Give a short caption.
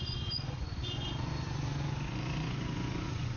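Motorcycle running at riding speed, heard as a steady low rumble mixed with wind on the camera microphone. Short high-pitched tones break in several times.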